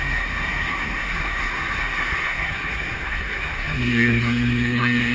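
Bicycle tyres rolling over pavement, a steady low rumble. About four seconds in, a steady low hum with overtones joins.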